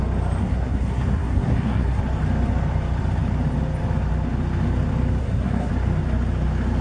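Bobcat 773 skid-steer loader's diesel engine running steadily as the loader carries a tower section across the yard.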